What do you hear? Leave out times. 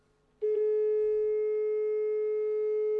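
Telephone dial tone coming through the studio's phone line into the broadcast.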